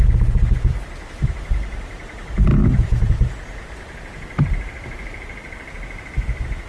Royal National Park, NSW, Australia - Two trees rubbing against each other on the coast
Recorded at the edge of the littoral rainforest, not far from Burning Palms beach.
Recorded with an AT BP4025 and two JrF contact microphones (c-series) into a Tascam DR-680.